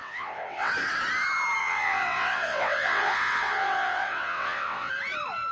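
A crowd of young people screaming, many high voices at once, getting louder about half a second in.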